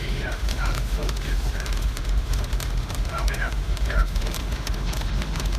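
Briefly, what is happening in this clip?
Vehicle cabin noise while driving in heavy rain: a steady low rumble of engine and tyres on the wet road, with rain hitting the roof and windshield. Faint voices are mixed in underneath.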